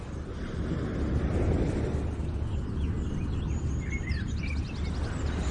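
Outdoor street ambience: a steady low rumble of road traffic, with small birds chirping and trilling in the second half.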